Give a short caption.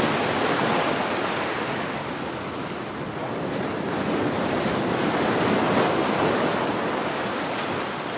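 Ocean surf.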